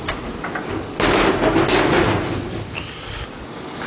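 Kitchen cabinet doors being handled and shut: a light click, then a clattering stretch with two sharp knocks, the first a little over a second in and the second about two-thirds of a second later, dying away soon after.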